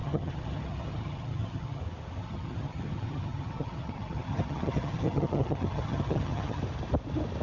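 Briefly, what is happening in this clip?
Motorcycle engine running steadily while riding, under wind noise, with frequent short knocks and rattles.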